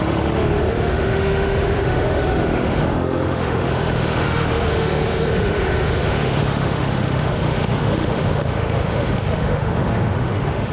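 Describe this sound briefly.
Single-cylinder Tillotson 212 stage-two mini bike engine with an aftermarket header pipe, running under way as the bike is ridden, its revs rising and falling with the throttle.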